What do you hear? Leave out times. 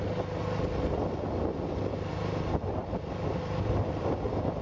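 Motorbike engine running steadily under wind and road noise, heard from the bike itself while it rides through traffic.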